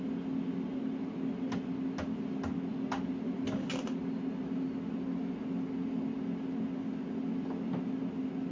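TIG welder running while a steel exhaust pipe and resonator are welded: a steady buzzing hum with hiss, and a few sharp clicks between about one and a half and three and a half seconds in.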